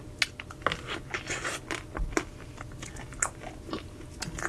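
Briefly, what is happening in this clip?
Biting and chewing a Magnum Double Sea Salt Caramel ice cream bar: its chocolate shell cracking and crunching in many quick, irregular snaps.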